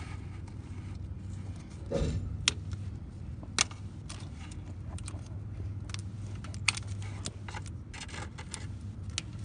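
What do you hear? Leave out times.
Plastic wiring-harness connectors at an O2 sensor being worked loose by hand: scattered small clicks and rattles, with a few sharper snaps, over a steady low hum.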